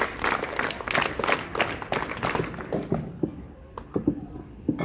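Audience of students clapping, dying away after about three seconds. Then two short knocks as a microphone on its stand is adjusted.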